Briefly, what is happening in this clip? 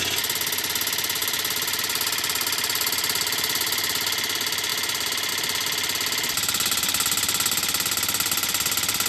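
A few faint knocks.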